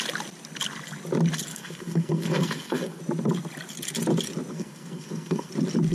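A small hooked fish splashing at the surface beside a plastic kayak, then a run of irregular knocks and thumps on the kayak as it is reeled in and landed.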